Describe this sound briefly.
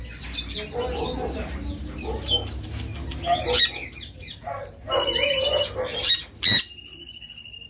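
Caged conures giving harsh, piercing screeches again and again, mixed with other birds' calls.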